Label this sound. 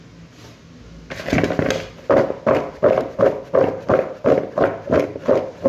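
potato sticks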